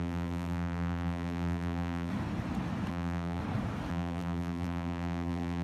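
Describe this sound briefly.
Steady rush of a fast mountain river flowing over stones, with a few faint clicks.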